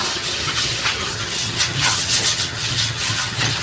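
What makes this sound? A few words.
water tap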